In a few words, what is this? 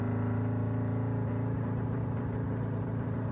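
truck engine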